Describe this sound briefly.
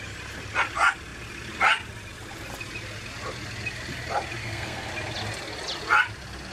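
Short, sharp animal calls scattered through.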